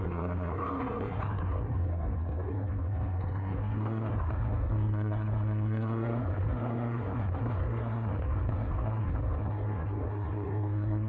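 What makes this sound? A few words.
snowmobile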